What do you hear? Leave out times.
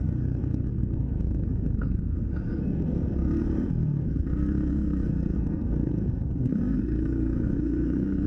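Yamaha dirt bike's engine under way, its pitch rising and falling over and over as the throttle is worked. A few sharp knocks cut in.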